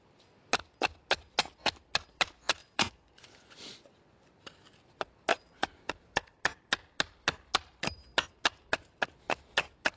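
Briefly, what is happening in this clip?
Small axe taking short, quick carving chops down a split wooden plank stood on a stump chopping block, thinning it into a flat spatula blank.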